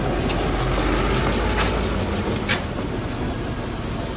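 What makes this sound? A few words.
freight train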